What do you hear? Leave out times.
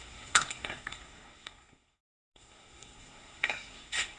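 Corded electric hand drill boring into wood.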